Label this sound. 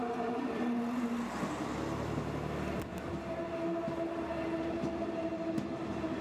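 railbus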